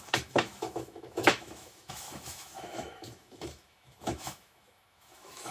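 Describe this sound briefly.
Irregular knocks, clicks and clatter of equipment and cables being handled and moved about behind a workbench.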